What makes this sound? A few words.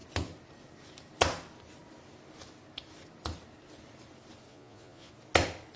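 kitchen utensils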